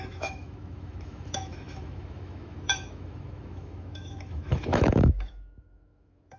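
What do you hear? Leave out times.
Cutlery clinking against plates and dishes during a meal, in scattered short clinks over a low steady background hum.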